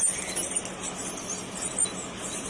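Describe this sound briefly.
Sawmill ring debarker running as a log feeds through it: a steady machine hum under dense scraping and rumbling as the rotating tools strip the bark, with a few sharper knocks.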